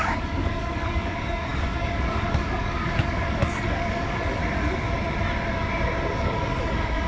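Steady low rumble of a distant vehicle with a constant mechanical whine on top, holding even throughout. A cat gives one short, wavering meow just after the start.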